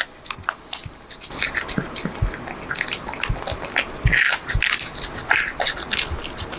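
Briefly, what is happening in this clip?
Crinkling plastic treat wrappers being handled and torn open, with scattered short crunches and clicks.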